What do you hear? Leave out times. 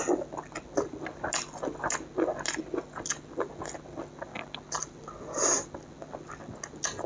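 Close-miked chewing and mouth sounds of a person eating chicken curry and rice by hand: wet smacks and many short, sharp clicks at an uneven pace.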